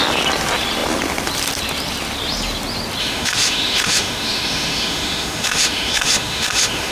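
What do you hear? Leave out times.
Camera shutters clicking in irregular runs of single shots, over a steady outdoor hiss.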